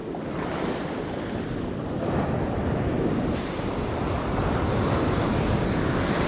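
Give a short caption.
Ocean surf breaking and washing over the beach, with wind buffeting the microphone.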